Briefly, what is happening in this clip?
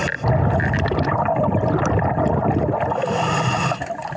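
A scuba diver's breathing heard underwater.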